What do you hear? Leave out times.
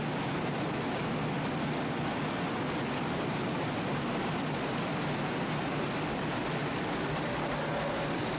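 Kintetsu 2000 series electric train pulling out of the platform and gathering speed past, with a steady rumble of wheels and running gear.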